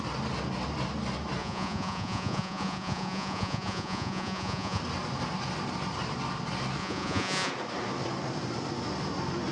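Cammed, supercharged LSA V8 of a Pontiac GTO running through straight pipes with no mufflers: a loud, steady idle, with one quick rev about seven seconds in.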